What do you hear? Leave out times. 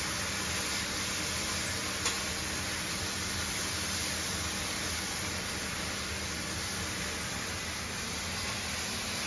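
Food sizzling and steaming on a commercial flat-top griddle over a steady low rumble.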